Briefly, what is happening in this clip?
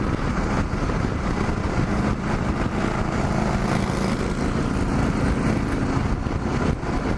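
Wind rushing over the microphone of a motorcycle at highway speed, with the Yamaha XT660Z Ténéré's single-cylinder engine running steadily underneath.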